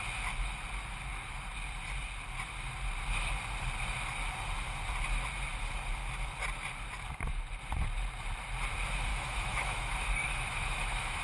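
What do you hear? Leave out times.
Steady rushing airflow and buzz picked up by an onboard camera riding on a foam radio-controlled model plane in flight.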